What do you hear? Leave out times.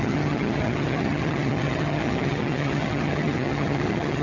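Steady rushing of a river in flood, its fast, muddy water swollen by heavy rain.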